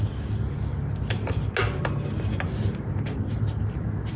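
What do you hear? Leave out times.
A T-handle hex key turning the centre screw of a chrome Harley-Davidson air cleaner cover: faint metal-on-metal rubbing and scraping.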